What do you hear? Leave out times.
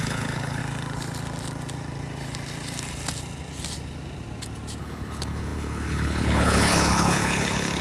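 Two motor vehicles pass by one after the other.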